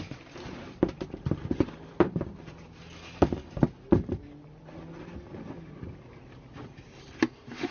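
Corrugated cardboard being handled, bent and pushed into place on a wooden feeder frame: irregular knocks, taps and scrapes, the sharpest about three and seven seconds in.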